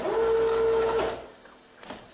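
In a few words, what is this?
power tool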